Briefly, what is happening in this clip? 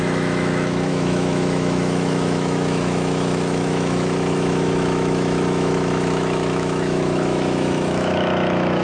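Small petrol engine driving a high-pressure water mist pump, running steadily under the hiss of the mist jet.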